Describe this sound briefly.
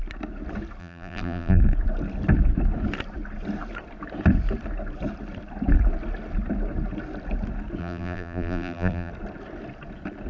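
A kayak being paddled from on board: paddle strokes splashing and water washing along the plastic hull, with sharp knocks at irregular intervals.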